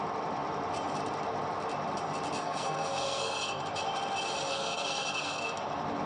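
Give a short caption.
Edgwick metal lathe running steadily with its gear whine.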